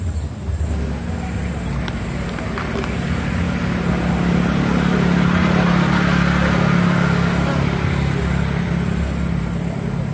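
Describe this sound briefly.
An engine passing by.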